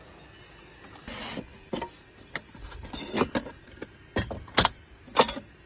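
Handling a thin board in a plywood kitchen box: a short scrape, then half a dozen light, irregular knocks and clatters of wood against wood as the board is slid and lifted out.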